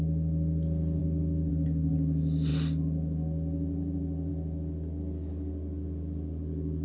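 A steady low background hum made of several fixed tones, with a short soft rustle about two and a half seconds in.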